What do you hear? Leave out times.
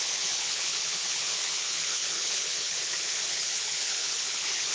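Railway ballast plow on a moving car scraping and shoving crushed-rock ballast along the rail as the car rolls: a steady, loud hiss of grinding stone.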